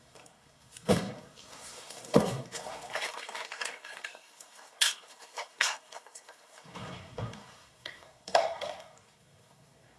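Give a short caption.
Chopped onion pieces dropped by hand into a plastic blender jug, an irregular run of knocks and clatters against the plastic.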